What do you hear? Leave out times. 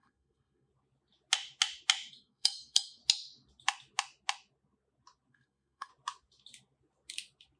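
Unboxing sounds: crisp clicks, snaps and scrapes as the charger's white box is opened, its lid lifted off and the Samsung travel adapter taken out of its moulded tray. The clicks come in quick clusters, with a few lone ticks and short pauses between them.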